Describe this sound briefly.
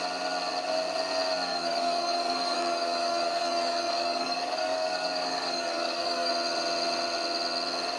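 Homemade tool post grinder and mini lathe running together, the grinding wheel taking a light pass across the 60-degree point of a spinning dead center. A steady motor whine whose pitch wavers slightly as the wheel rubs the steel.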